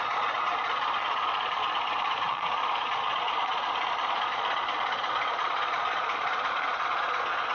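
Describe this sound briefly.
Factory sound decoder in a Roco H0 model of the ČSD T752 diesel locomotive playing a steady diesel engine running sound through its small speaker as the model runs along the track.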